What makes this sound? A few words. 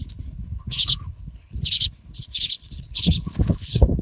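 swallow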